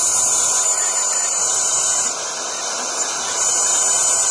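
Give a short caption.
X-Carve desktop CNC router spindle running at high speed while a 1/8-inch end mill cuts through 2 mm aluminium sheet: a steady high whine with cutting hiss.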